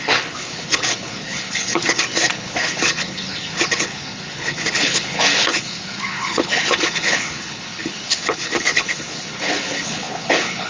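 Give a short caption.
Steel cleaver chopping sea snail meat on a wooden cutting board: irregular knocks of the blade striking the wood.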